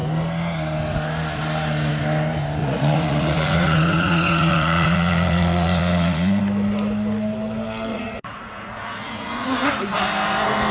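Race car engine running hard under load on a hill climb, its pitch rising slowly. A sudden break about eight and a half seconds in is followed by another engine building up and rising in pitch.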